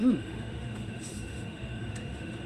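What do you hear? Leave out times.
Kitchen clatter over a steady hum.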